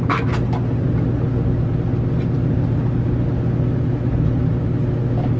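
A few sharp plastic-and-metal clicks about half a second in as the cover is pressed onto a well pump's pressure switch, over a steady low machine hum.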